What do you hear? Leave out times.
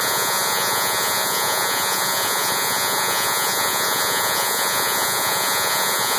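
River water pouring over a low dam's spillway and churning into the pool below: a steady, unbroken rush.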